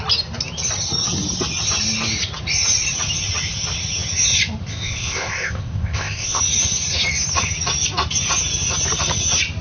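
Baby long-tailed macaque crying: a run of long, shrill screams, one after another with brief breaks between them.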